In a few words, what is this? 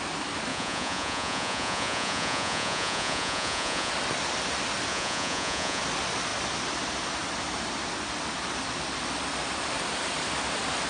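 waterfall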